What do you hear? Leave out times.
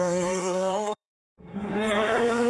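Ford Fiesta WRC rally car's turbocharged four-cylinder engine revving hard, its pitch climbing, dropping at a gearshift and climbing again, with a high tyre squeal.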